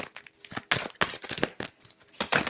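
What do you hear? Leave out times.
A deck of tarot cards being shuffled by hand: a quick, irregular run of papery flicks and slaps.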